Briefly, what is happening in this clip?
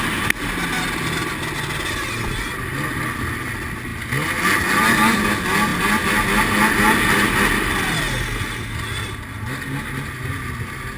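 Snowmobile engine revving up and falling back with the throttle while riding a trail, its pitch rising and falling several times.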